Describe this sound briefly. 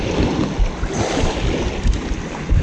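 Small waves lapping at a pebbly shoreline, a steady washing sound.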